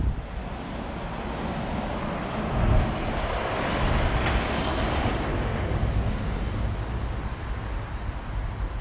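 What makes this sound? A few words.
background noise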